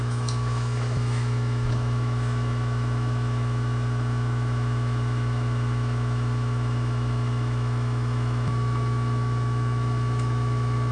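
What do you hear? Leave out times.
Hot air rework station running with a steady low hum while hot air is blown onto a graphics card's circuit board to desolder burnt power components.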